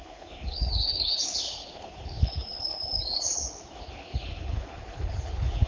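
A bird calling: a run of short high chirps and a couple of longer whistled notes in the first half, then it stops. Low, dull thumps sound underneath throughout.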